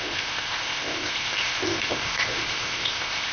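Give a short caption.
Rolled filo (yufka) cigar pastries frying in hot vegetable oil in a nonstick pan.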